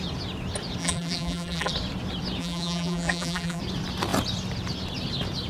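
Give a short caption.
Birds chirping steadily in the background, many short high notes.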